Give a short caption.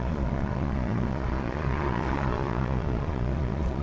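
Steady low rumble of idling traffic heard from inside a car at a standstill.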